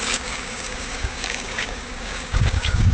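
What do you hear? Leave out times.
Honeybees buzzing in steady flight around a hive entrance, a colony out on its first spring cleansing flights after overwintering.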